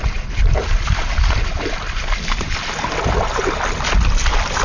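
Wind buffeting the microphone on an open boat: uneven low rumbling thumps over a steady hiss.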